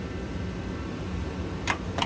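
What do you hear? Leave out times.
Steady low background hum, with a ratchet wrench working a 15 mm engine-mount bolt.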